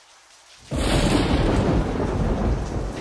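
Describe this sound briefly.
Thunderstorm: steady rain fading in.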